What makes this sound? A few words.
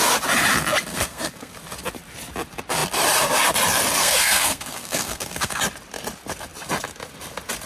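plastic wrap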